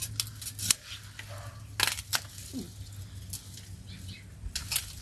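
Pruning shears snipping and dry Knockout rose canes snapping and rustling as the bush is cut back: irregular sharp clicks and cracks, with a few dull bumps near the end.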